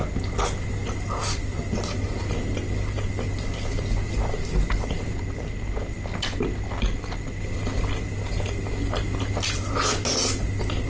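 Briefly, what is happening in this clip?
Close-miked eating sounds of butter chicken and naan eaten by hand: chewing and biting.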